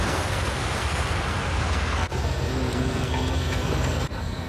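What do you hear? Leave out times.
Steady rushing noise of wind and small waves on a lake shore, with a strong low rumble.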